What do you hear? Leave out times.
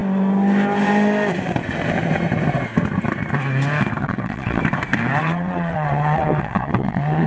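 Rally car engine revving hard as it passes close on a gravel stage, its pitch falling and climbing with the gear changes.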